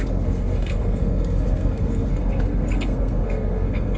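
A person biting into and chewing a toasted grilled mac and cheese sandwich, with faint scattered crunches from the crusty bread and crouton-like bits. Under it is the steady low rumble of the car cabin around him.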